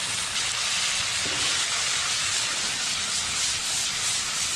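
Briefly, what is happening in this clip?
Food frying in a hot pan.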